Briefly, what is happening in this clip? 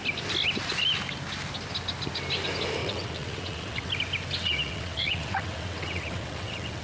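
Birds chirping on and off in short, scattered calls.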